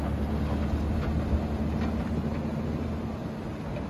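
An 80-series Toyota Land Cruiser's engine running at low, steady revs as it crawls through a shallow river, with water rushing and splashing around its tyres. The sound fades a little near the end as the vehicle pulls away.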